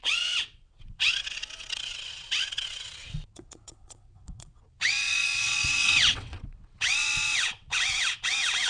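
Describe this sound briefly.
The small electric motor and gearbox of a toy monster truck whining, its wheels spinning.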